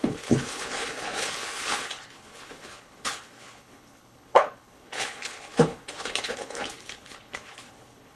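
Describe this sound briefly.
Bubble wrap and plastic packaging crinkling as items are unwrapped and lifted out of a cardboard box, with a few short knocks as things are set down on the desk.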